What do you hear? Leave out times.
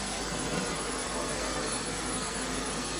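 Steady mechanical noise with a low hum and no rhythm.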